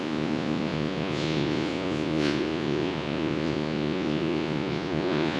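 Steady mechanical hum with a constant low drone, the running noise of a building's heating and ventilation system.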